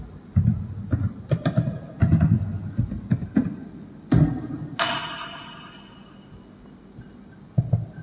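Light taps and clicks of hands handling things on a tabletop, then two louder sharp knocks about four and five seconds in, the second ringing on for over a second.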